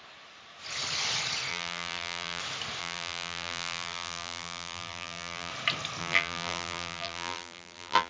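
Potato fries frying in hot oil: a loud, steady sizzle sets in suddenly about a second in and dies away near the end. A few sharp metallic clicks come in the later part, as the wire strainer knocks.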